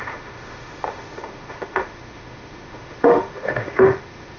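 Cardboard webcam packaging being handled: an inner box slid out of its outer sleeve, with soft rubs and small ticks, then a short rasp and a sharp knock in the last second and a half.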